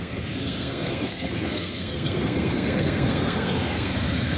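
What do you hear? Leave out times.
Coal hopper cars of a long freight train rolling steadily past: a continuous rumble of steel wheels on rail with irregular clicks over the rail joints and a faint thin wheel squeal.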